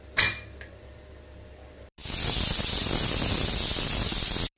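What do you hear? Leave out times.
Pressure cooker whistling.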